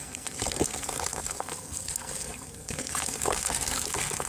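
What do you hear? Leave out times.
Hands sloshing in a basin of water and crumbling soft lumps of wet dirt into it: irregular splashes, drips and crackly crumbling.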